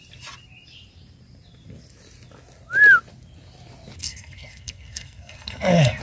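One short, clear whistled note that rises and falls in pitch, about two and a half seconds in, over a faint background. Near the end comes a brief low vocal sound, falling in pitch.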